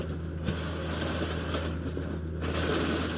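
Rustling and scraping as a padded guitar case is dragged up out of a cardboard shipping box and its packing paper, heard in two stretches over a steady low hum.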